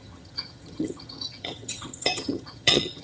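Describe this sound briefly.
Close-up eating sounds.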